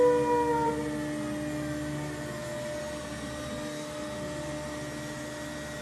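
Multicam CNC router's 5 hp Colombo spindle running, a steady machine whine with several held tones over a hiss. A louder tone slides slightly lower and fades out about half a second in.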